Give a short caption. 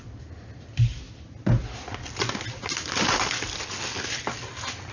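Scattered faint clicks.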